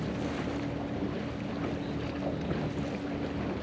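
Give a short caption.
Outboard motor of an inflatable coach boat running steadily, a constant low hum, under gusting wind noise on the microphone and water rushing past the hull.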